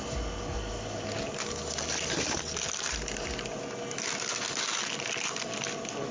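Rustling and crinkling handling noise, with many small clicks and two louder scraping, crinkling bursts about two and four seconds in.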